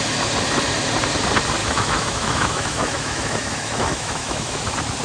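Suzuki 40 hp outboard motor running at speed on a small boat underway, mixed with wind rushing over the microphone and water noise, with irregular short knocks from the hull on the water.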